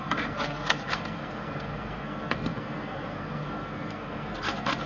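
A slotted spatula scraping and clicking against a metal baking tray as roasted chicken pieces and peppers are turned over. The clicks come in short clusters near the start, once midway and again near the end, over a steady hum.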